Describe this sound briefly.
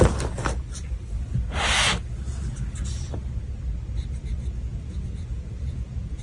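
Close-up paper handling on a planner page.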